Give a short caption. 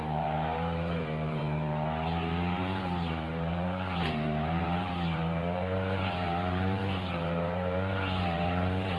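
Backpack two-stroke brush cutter running under load as it cuts grass.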